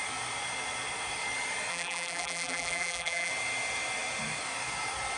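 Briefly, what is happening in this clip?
Hand-held hair dryer switched on and blowing wet acrylic paint across a canvas. It runs steadily.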